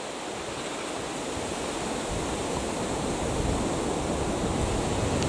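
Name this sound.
diesel train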